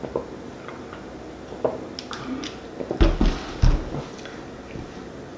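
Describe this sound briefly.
A man gulping carbonated soda from a 2-liter plastic bottle.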